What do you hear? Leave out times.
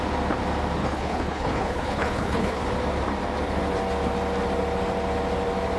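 Steady running of a fire engine's motor and water pump, a constant low hum with a few held whining tones that drop in and out, under a continuous hiss of water and steam from the fire being hosed down.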